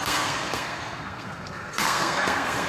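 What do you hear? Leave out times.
Badminton rackets hitting a shuttlecock during a doubles rally.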